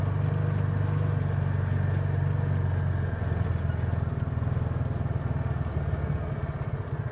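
Off-road buggy's engine running while the buggy drives along a dirt track, heard from the seat. About two and a half seconds in, the steady drone drops into a slower, pulsing throb.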